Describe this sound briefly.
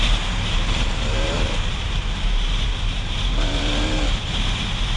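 Enduro dirt bike engine running as the bike is ridden along a dirt trail, its pitch changing with the throttle a few times, over a constant rush of wind and road noise.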